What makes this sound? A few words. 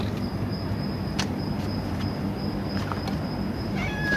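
cat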